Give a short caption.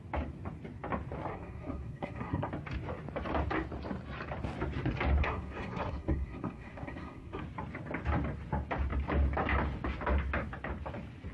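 Irregular light knocks and scuffs on wooden boards, as goats move about on the slatted wooden floor of their pen.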